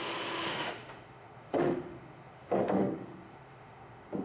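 Cordless drill driving a screw into the wooden frame, its motor whirring steadily and stopping about half a second in. Then two loud knocks and two softer ones follow as the drill is set down and the wooden pieces are handled.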